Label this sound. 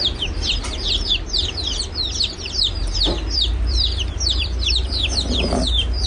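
bird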